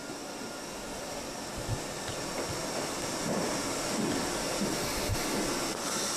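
Steady hissing noise that grows slowly louder, with a few soft knocks.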